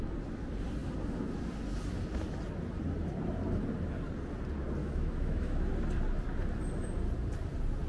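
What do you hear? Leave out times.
Urban street and market-arcade ambience.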